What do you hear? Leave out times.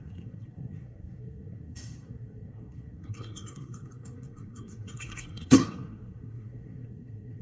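Kitchen clatter at a stainless steel pot: a handful of sharp clinks and knocks as things are set against and into the pot while olive oil and chopped onion go in, over a steady low hum.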